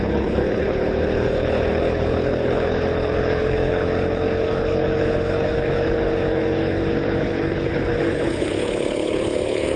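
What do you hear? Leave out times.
Sodi rental go-kart engine at racing speed, heard from an onboard camera, its pitch rising and falling with the throttle through the corners. The sound changes abruptly a few times where the recording cuts from one kart's camera to another.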